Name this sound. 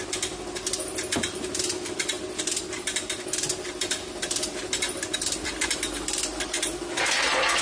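hammer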